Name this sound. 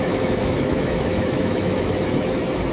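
nail grinder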